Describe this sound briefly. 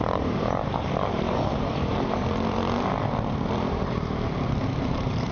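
Sport quad (ATV) engine heard up close from the rider's helmet, running hard and revving up and down without a break as it is ridden around the track, with other quads' engines nearby.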